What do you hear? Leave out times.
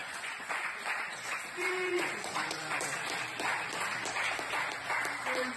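A small group clapping and cheering.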